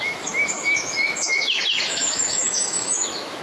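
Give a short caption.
Several small songbirds singing and chirping over a faint steady hiss of open-air ambience.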